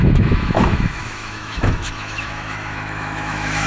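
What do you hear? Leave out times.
A minivan's engine running at the roadside.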